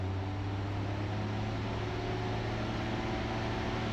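Van's RV-10's six-cylinder piston engine running steadily at run-up power, about 2250 RPM, during the pre-takeoff engine check, heard through the aircraft's intercom audio.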